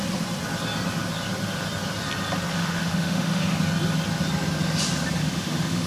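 A steady low engine drone, holding an even pitch throughout.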